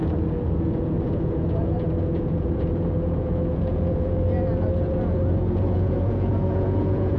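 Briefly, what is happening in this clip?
City bus engine and drivetrain heard from inside the crowded passenger cabin: a loud, steady low rumble with a whine that climbs in pitch as the bus gathers speed.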